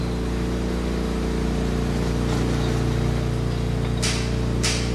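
Steady low machinery hum made of several steady tones. A little over four seconds in come two short scraping sounds about half a second apart, the metal high-pressure suction valve sliding into its bore in the compressor block.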